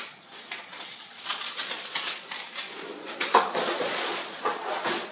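Irregular crackling and rustling as safety labels and protective film are peeled off a 3D printer's control box, with small clicks and knocks from handling the box.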